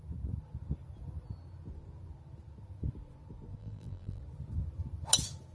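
A golf club hitting a teed-up ball on a tee shot: a single sharp, ringing strike about five seconds in, over a low steady rumble.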